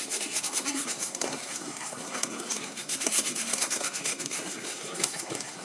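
A thin batter of self-raising flour and cold soda water being whisked in a large bowl. The whisking makes quick, rhythmic scraping strokes, several a second.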